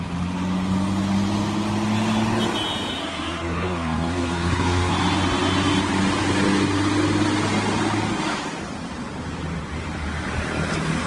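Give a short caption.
Busy road traffic with trucks and cars accelerating past.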